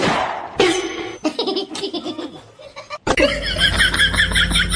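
Laughter in short rhythmic bursts; about three seconds in it cuts to a louder, higher-pitched run of laughter over a low hum.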